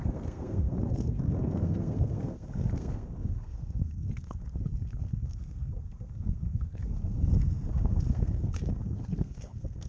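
Gusty wind rumbling on the microphone, rising and falling, with choppy lake water lapping and splashing against a kayak's hull in many small, irregular splashes.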